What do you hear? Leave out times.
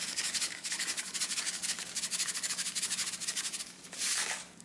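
A spoon clinking and scraping against a glass of thick red bean paste and a small ceramic dish as the paste is scooped out.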